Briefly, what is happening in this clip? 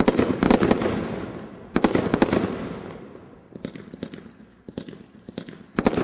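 A 500-gram consumer fireworks cake firing.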